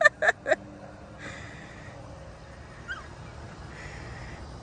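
A rapid run of loud, evenly spaced fowl calls, about six a second, that stops within the first second, followed by faint outdoor background.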